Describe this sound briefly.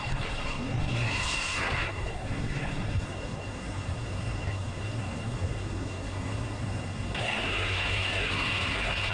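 Ford Mustang engine idling while the power steering pump whines with a wavering, pitched tone.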